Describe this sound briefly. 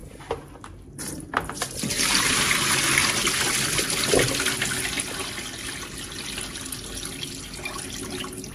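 Tap water running into a metal pot of flour-coated lamb trotters in a kitchen sink, with hands rubbing and splashing the pieces in the milky water.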